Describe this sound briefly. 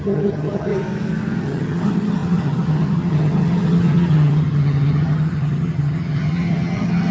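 Engines of a pack of small saloon racing cars running hard around an oval, their pitch rising and falling as they accelerate out of the bends and lift for the turns.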